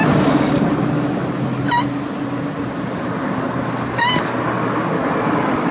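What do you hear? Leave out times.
Male tortoise squeaking while mounting a female during mating.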